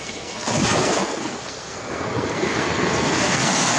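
Small surf washing onto a sandy beach, with wind on the microphone. A loud gust just under a second in, and the wash swells louder through the second half.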